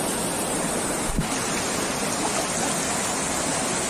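Steady rushing of a fast mountain stream. A single low thump about one and a half seconds in is the loudest sound.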